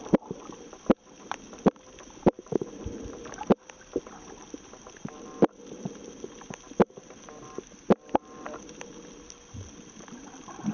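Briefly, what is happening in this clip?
Underwater sound picked up by a camera held below the surface: muffled sloshing and gurgling of water.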